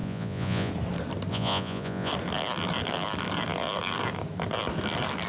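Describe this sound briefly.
Screws being driven by hand through a copper scratchplate into a wooden guitar body: bursts of crunching and scraping with scattered clicks, over a low steady hum.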